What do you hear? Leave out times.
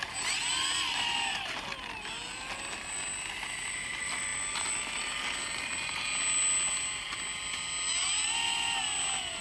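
E-flite P-51 Mustang 1.2 m model plane's electric motor and propeller whining, the pitch rising and falling again and again with the throttle as it taxis and takes off.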